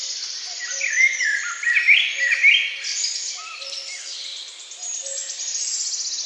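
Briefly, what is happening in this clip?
Eurasian blackbird singing.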